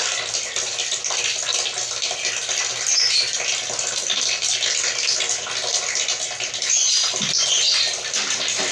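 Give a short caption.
Black-capped lory giving a few short, high squeaky calls.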